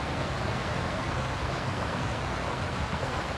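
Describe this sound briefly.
Shallow forest creek running over a rocky bed, a steady rush of water.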